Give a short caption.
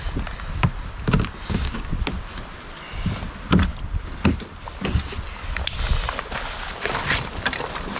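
A loaded sea kayak being packed and moved by hand: irregular knocks and thumps of gear and hull, with rustling and scraping through dry leaves and brush.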